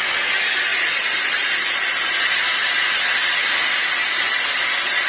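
Loud, steady hiss of compressed air escaping from an Indian Railways coach's brake pipe through the alarm-chain valve: a chain pull has opened it and it has not yet been reset.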